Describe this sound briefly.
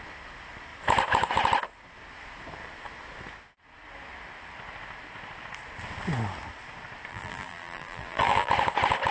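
Airsoft electric gun firing full-auto bursts.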